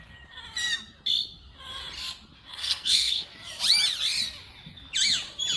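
Birds calling: a string of short calls that rise and fall in pitch, the loudest in the middle and a pair more near the end.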